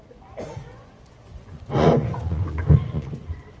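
Microphone handling noise over the PA, heard as rubbing and a few bumps. It is loudest about two seconds in, with low thumps following over the next second.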